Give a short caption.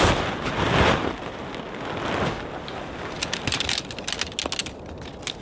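Tent fabric rustling and crinkling as a military one-person tent is unrolled and spread out on snow.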